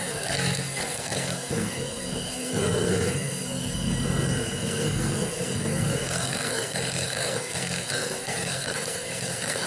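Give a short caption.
White electric hand mixer running steadily, its twin beaters whisking a thick cream-cheese cheesecake batter in a glass bowl.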